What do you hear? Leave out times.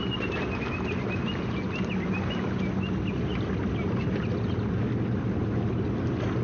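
Steady low drone of the helicopter destroyer JS Kaga's gas-turbine propulsion carrying across the water, slowly growing louder.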